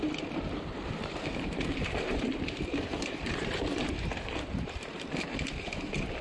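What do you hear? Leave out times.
Mountain bike riding over a rocky dirt trail: tyres crunching over dirt and stones, and the bike rattling and knocking over the bumps. A steady low rumble of wind on the microphone runs underneath.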